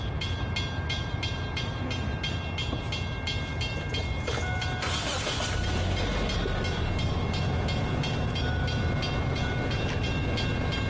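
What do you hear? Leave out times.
Amtrak Shuttle train approaching, its rumble growing steadily louder.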